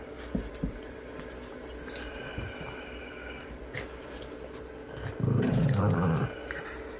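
A dog giving a play growl, one low rough growl about a second long around two-thirds of the way in. A few faint knocks and rustles of the two dogs wrestling come before it.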